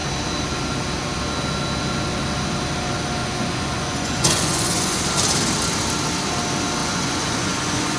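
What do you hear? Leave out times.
Textile waste recycling line running: a steady machinery drone from the fibre-processing machines and their centrifugal blower fans, with steady hums under a continuous hiss.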